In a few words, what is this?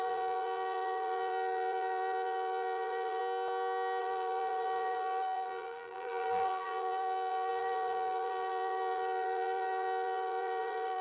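goal horn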